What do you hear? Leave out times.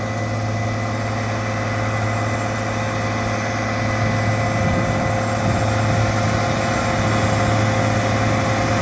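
Western Star 4900 water truck's diesel engine running steadily under the wide hiss of water spraying from its side spray heads.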